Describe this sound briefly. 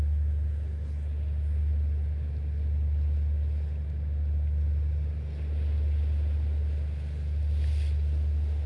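Low, steady engine rumble of a boat underway.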